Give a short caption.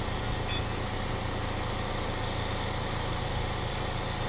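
A Bobcat mini excavator's diesel engine running.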